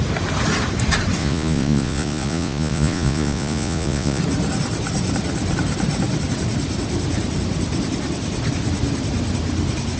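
A pencil faintly scratching on sketchbook paper as it colors in a drawing.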